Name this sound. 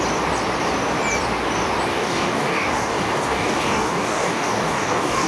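stream and birds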